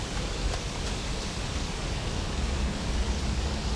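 Steady outdoor background noise: an even hiss with a low rumble underneath and no distinct events.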